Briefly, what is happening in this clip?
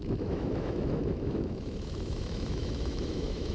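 Airflow of a skydiver's descent buffeting a GoPro's microphone: a loud, steady rush of wind noise.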